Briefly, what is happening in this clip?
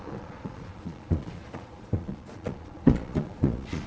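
Footsteps and shuffling of several people on a wooden floor, a string of irregular knocks and thuds.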